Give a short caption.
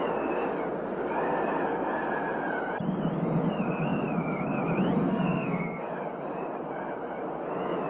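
Steady rush of a heavy rainstorm.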